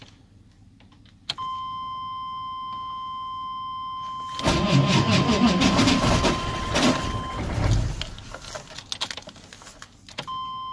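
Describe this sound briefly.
GM 6.5-litre diesel V8 being cold-started on a battery of doubtful charge.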